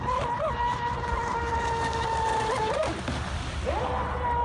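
Pro Boat Voracity 36 RC boat's brushless electric motor whining steadily at speed on a 6S battery. Its pitch jumps and dips briefly around three seconds in and again about four seconds in, with a short rush of noise about three seconds in.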